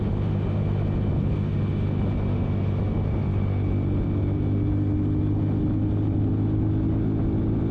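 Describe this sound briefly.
Motorcycle engine running steadily while riding at speed, with a rush of wind noise.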